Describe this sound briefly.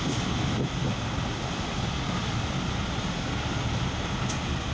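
Steady low rumble of ship engines mixed with wind noise, heard on the deck of a vessel in harbour.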